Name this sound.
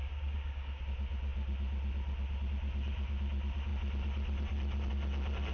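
diesel locomotive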